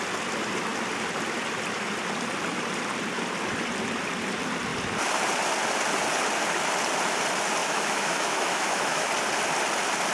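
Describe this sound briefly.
A small stream splashing steadily over rocks, with a little waterfall.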